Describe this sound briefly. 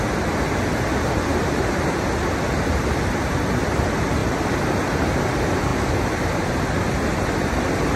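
River water pouring over the steps of a stepped riverbed: a steady, even rushing.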